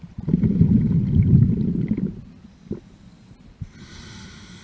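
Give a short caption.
Scuba diver breathing through a regulator underwater.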